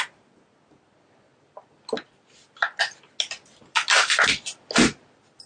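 Knife cutting through a block of butter on its wrapper: a scatter of short scrapes and rustles, busiest about three and a half seconds in, with a duller knock about four and a half seconds in.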